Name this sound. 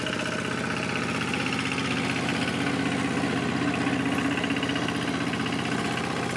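engine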